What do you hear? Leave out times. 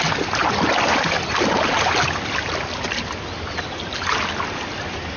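Lake water splashing and lapping as a person wades in and swims.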